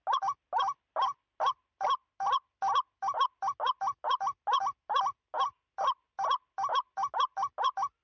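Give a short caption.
White-breasted waterhen (ruak-ruak) calling.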